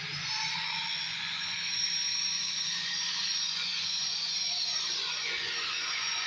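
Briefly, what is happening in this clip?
Handheld angle grinder running steadily against a stainless steel railing tube, a high motor whine over a grinding hiss.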